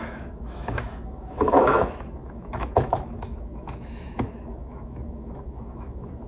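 Small clicks and scrapes of a plastic visor clip and screw being handled against a football helmet's facemask as a screwdriver is brought to the screw. A short, louder rustle comes about one and a half seconds in, with a few more light clicks after it.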